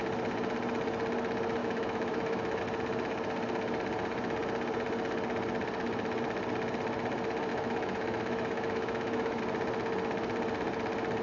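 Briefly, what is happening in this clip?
Cine film projector running steadily: an unbroken mechanical whirr with a constant hum tone, no change in speed or level.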